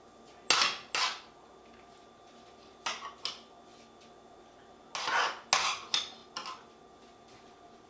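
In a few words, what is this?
spoon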